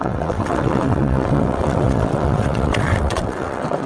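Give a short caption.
Skateboard wheels rolling over concrete and asphalt, broken by many sharp clacks from tail pops and the board landing.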